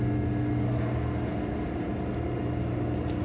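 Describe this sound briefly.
Steady low hum of ship's machinery heard from inside a steel lube oil sump tank.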